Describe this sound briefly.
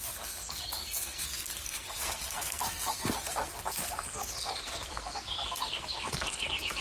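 Footsteps of a walker and a Greater Swiss Mountain Dog rustling through dry leaf litter on a forest path.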